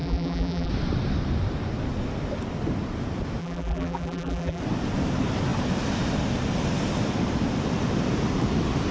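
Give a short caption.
Steady rush of sea waves and water lapping close to the microphone, mixed with wind buffeting the microphone.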